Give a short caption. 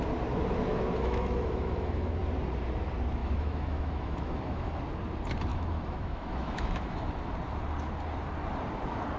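Street traffic.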